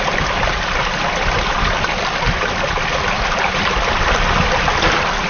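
Mountain river water rushing and trickling over rocks, a steady even flow.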